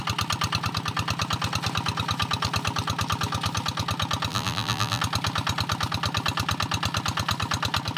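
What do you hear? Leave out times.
Single-cylinder Kubota RD 85 diesel engine of a Quick two-wheel hand tractor running steadily, with a fast, even firing beat, as it pulls a moldboard plow through dry paddy soil.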